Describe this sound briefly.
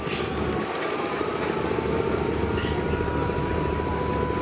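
Heavy, steady rumble of a large river passenger launch's diesel engines under way, with a thin whine held above it.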